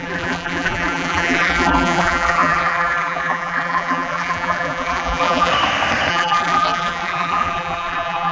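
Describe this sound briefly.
Road traffic.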